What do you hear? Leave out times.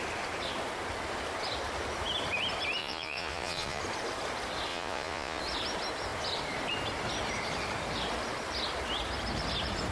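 Small birds chirping in repeated short phrases over a steady rushing background noise.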